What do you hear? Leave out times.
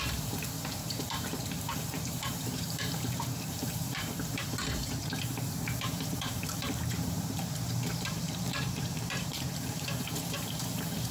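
Dough rounds deep-frying in a small stainless steel saucepan of hot oil, sizzling steadily, while a metal spoon ladles oil over them so they puff up, clicking against the pan many times.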